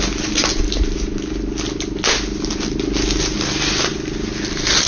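Clear plastic film being peeled off a record sleeve, giving a fine, steady crackling rasp as it comes away, with one sharp click about two seconds in. Near the end the peeled film is crumpled, a louder scratchy rustle.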